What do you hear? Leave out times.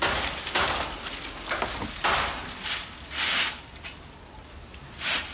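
Dry coconut-leaf midribs of an ekel broom rustling and crackling as coir string is pulled tight and wound around the bundle by hand.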